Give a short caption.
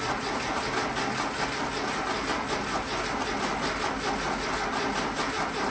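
Starter cranking a freshly built air-cooled Volkswagen flat-four with the coil disconnected so it cannot fire, turning it over in an even rhythm to build oil pressure before its first start.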